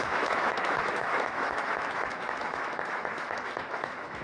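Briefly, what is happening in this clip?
Audience applauding in a hall.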